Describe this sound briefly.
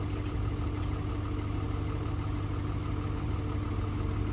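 A tractor's diesel engine idling steadily close by, with scrap metal clanking and crashing as a grab digs into and lifts it out of a steel trailer: a few knocks early on.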